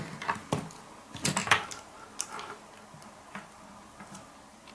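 K'nex plastic pieces clicking and tapping as they are handled and snapped onto rods: a few faint, irregular clicks, with a quick cluster about one and a half seconds in.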